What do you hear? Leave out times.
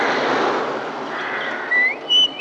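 Scattered outdoor knocks, clicks and footsteps.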